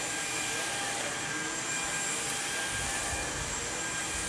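Samsung Jet VS70 cordless stick vacuum running on medium power over thick carpet, a steady motor whine over a rushing airflow, its turbo action brush roll working the pile. A deeper low rumble comes in about two and a half seconds in.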